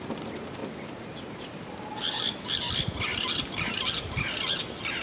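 Birds calling: a quick run of short, repeated high chirps that starts about two seconds in, over faint open-air background.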